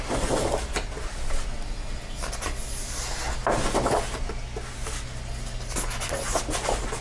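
Pages of a large hardcover book being turned by hand, with paper rustling and sliding against paper. A sharper page flap comes about three seconds in.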